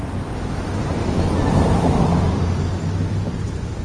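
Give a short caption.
A road vehicle passing by.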